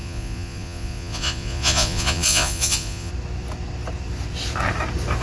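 Steel water pump mounting bolts clinking and ticking against metal as they are handled and set into their holes by hand. A handful of sharp clicks comes about one and a half to two and a half seconds in, with a few fainter ones near the end.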